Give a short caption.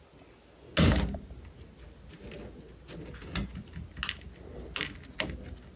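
Scattered metallic clicks and clinks as a rusty U-joint cross and its bearing cap are handled against the driveshaft yoke.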